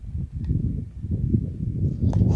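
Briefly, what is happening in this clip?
Footsteps crunching on loose gravel and stones while walking, with a heavy low rumble of noise on the microphone swelling and fading.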